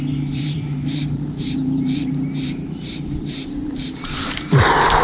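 A high chirp repeating about twice a second over a steady low hum. Near the end comes a sudden loud swish with a falling tone: the fly line ripping off the water as the fly rod is swept up to set the hook on a short strike.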